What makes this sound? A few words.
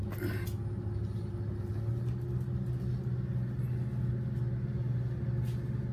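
truck engine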